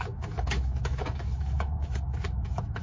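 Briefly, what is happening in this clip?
A deck of tarot cards shuffled by hand: a quick, irregular run of light card slaps and clicks.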